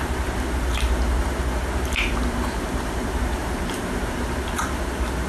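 Mouth sounds of chewing fried chicken: a few short, wet smacks and clicks, the sharpest about two seconds in, over a steady low hum.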